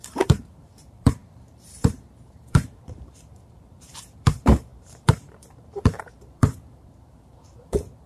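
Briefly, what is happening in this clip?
Basketball bouncing on pavement and striking the hoop: a string of separate thuds at irregular spacing.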